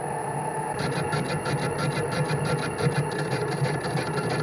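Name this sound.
lathe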